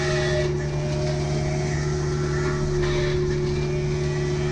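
Kubota U55 mini excavator running with its MTL XC5 hydraulic brush cutter spinning: a steady, even machine hum. Short rushes of noise come just after the start and about three seconds in, as the cutter works through brush.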